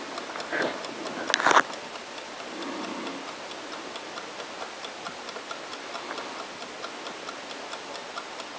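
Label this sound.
kitchen timer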